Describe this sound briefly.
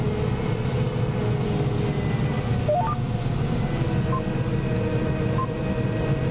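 A modern 425 hp combine harvester running steadily while harvesting soybeans, heard from inside its cab: a constant low drone with a few faint steady whining tones above it.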